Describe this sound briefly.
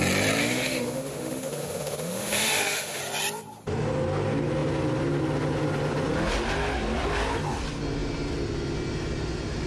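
Twin-turbo Camaro drag car's engine revving up and down.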